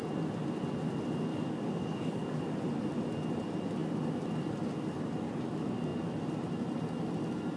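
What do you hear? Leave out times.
Airbus A321's jet engines at takeoff thrust during the takeoff roll, heard from a cabin window seat: a loud, steady rush and rumble with a faint high whine over it.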